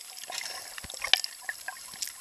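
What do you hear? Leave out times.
Water moving around a camera held underwater, with scattered clicks and knocks.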